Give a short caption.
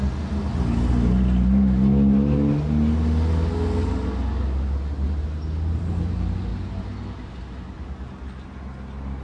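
A motor vehicle engine running close by.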